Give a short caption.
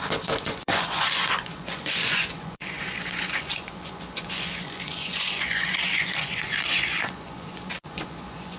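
Sticky sand-art card being handled: irregular crackly peeling and paper rustling as the backing film is worked off and the card is lifted and tipped to shed loose coloured sand.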